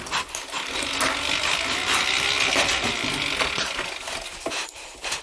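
Scraping and rubbing as an electric dirt bike is pushed by hand over rubble, with a few knocks along the way.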